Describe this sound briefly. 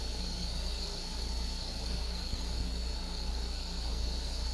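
Flush cycle of an M7 commuter railcar's toilet.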